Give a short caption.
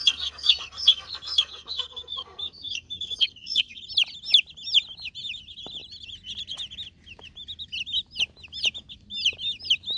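A flock of young chicks peeping without a break.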